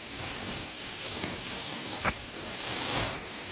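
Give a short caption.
Cheap plasma cutter blowing compressed air through its torch: a loud, steady hiss that starts suddenly.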